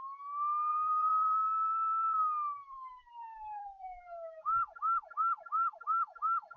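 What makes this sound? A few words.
siren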